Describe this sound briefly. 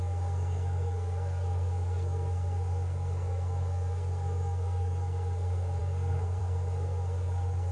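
A steady low hum with faint higher tones above it, holding the same level without any distinct events.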